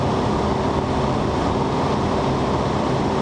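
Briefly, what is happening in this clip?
Westland Lysander's nine-cylinder radial engine and propeller running steadily at high power during takeoff and climb-out, heard from inside the cockpit.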